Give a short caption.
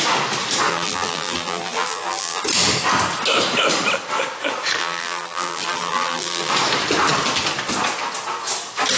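A large dog's claws and paws clattering on hardwood stair treads as it runs up and down the stairs, in quick flurries of clicks and thumps with louder bursts now and then.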